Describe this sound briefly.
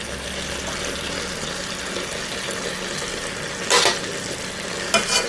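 Chicken and sweet potato sizzling in a stainless steel pot, a steady frying hiss.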